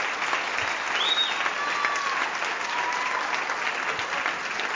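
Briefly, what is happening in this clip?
Audience applauding.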